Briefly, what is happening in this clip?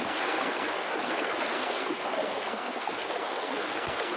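Swollen, fast-running creek rushing steadily around wading legs.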